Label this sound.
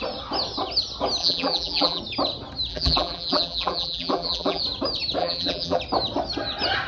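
chicks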